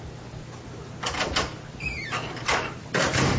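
A few knocks or clunks and a short falling squeak, with the loudest thump near the end.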